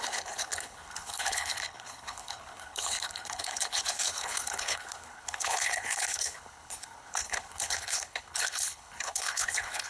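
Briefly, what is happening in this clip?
Small plastic parts of a Micro Machines playset clicking, tapping and rattling as they are handled, with a tiny toy car set down and a hinged building piece lifted and moved. Irregular sharp clicks come in busy clusters.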